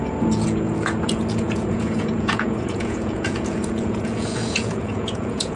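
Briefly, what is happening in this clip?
Close-miked eating sounds of mutton curry with pulao: chewing and wet squishing, with scattered small clicks and smacks over a faint steady hum.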